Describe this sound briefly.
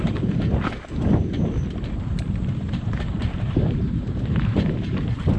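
A mountain bike riding fast along a dirt singletrack: a heavy low rumble of wind on the camera's microphone and the tyres on the trail, swelling and easing several times, with scattered clicks and rattles from the bike going over bumps.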